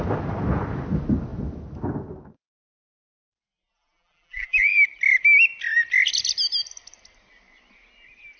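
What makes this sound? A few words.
bird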